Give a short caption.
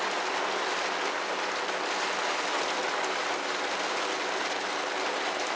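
Steady rush of water with a low, even engine drone from a boat under way.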